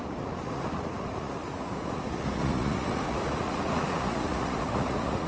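Wind rushing over a helmet microphone while riding a Zero FX electric motorcycle at speed, a steady rush that gets a little louder about two and a half seconds in.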